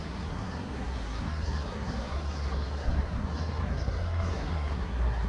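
Small birds chirping repeatedly, short high chirps a few times a second, over a steady low rumble.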